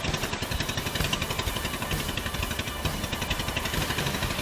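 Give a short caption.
Engine of a small motorized fishing boat running steadily while under way.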